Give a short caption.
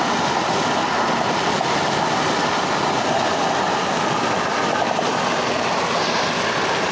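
Steady road noise inside a moving car's cabin on a freeway: tyres on the pavement and the hum of wind and traffic, even and unbroken.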